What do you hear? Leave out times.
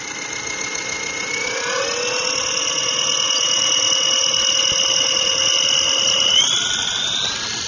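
Quadcopter's brushless motors and propellers whining steadily, heard from the drone's own camera.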